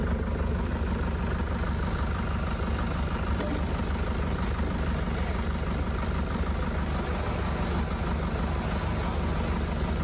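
Four-wheel-drive vehicle engine running steadily on a muddy off-road trail, a deep even drone without revving.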